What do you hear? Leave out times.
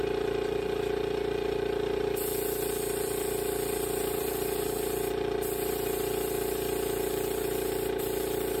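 Air compressor running with a steady hum, with hissing bursts from an air spray gun spraying surfacer primer; the hiss starts and stops several times.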